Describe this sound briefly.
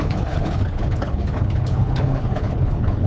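Mitsubishi Lancer Evo's turbocharged four-cylinder engine running hard at stage speed, heard from inside the cabin, its pitch rising and falling with the throttle. Gravel and stones tick and rattle against the car throughout.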